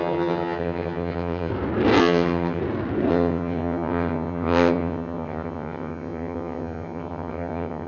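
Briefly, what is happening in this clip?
RAF Eurofighter Typhoon flying a display with afterburners lit.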